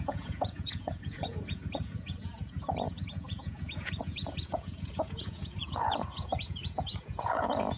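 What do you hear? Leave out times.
Newly hatched chicks peeping continuously in the nest, with a broody hen clucking over them.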